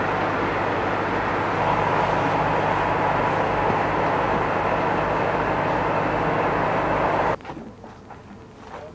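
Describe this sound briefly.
Steady machinery running: a low hum under a continuous rush of noise.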